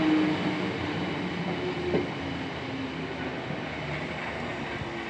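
South Western Railway Class 455 electric multiple unit moving away along the platform: a steady hum of motors and wheels on rail with a few held tones, slowly fading as it leaves. A single short knock about one and a half seconds in.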